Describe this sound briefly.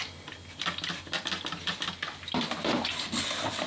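Crumpled paper towel rustling and rubbing as the inside of a bicycle suspension fork's lower legs is wiped out.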